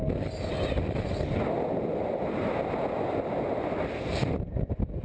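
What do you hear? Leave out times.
Wind rushing over the onboard microphone of a slingshot ride capsule as it flies and tumbles. The rush is loud and steady.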